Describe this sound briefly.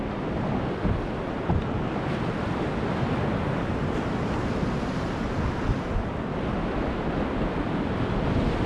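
Rushing whitewater of a river rapid, a steady, dense wash of water noise with wind on the microphone, broken by a few short sharp knocks.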